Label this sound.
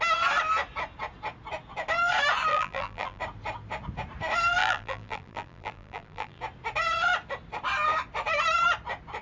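chicken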